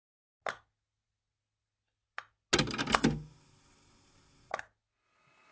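Plastic clicks and clacks of an audio cassette and tape deck mechanism: a single click, a second click, then a quick cluster of clacks, the loudest part, and one more click. A faint hiss rises near the end.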